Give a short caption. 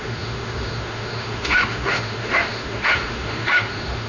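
Three shots from a .25 calibre Benjamin Marauder air rifle.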